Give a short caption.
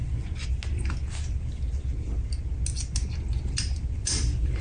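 Small metal gun parts being handled and fitted together as a Smith & Wesson Response carbine's bolt and buffer assembly is reassembled. There are faint scattered clicks.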